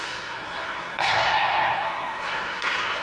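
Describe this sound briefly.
Rink boards struck during ice hockey play.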